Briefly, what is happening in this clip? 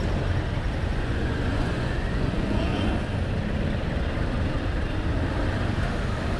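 Road noise from a motorcycle riding slowly through wet city traffic: a steady low rumble of engines and tyre noise.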